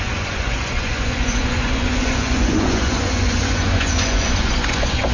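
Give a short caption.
Steady low rumble of a motor vehicle, with a few faint clicks and knocks.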